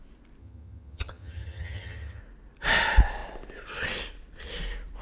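A man sighing and breathing out heavily, with a single click about a second in.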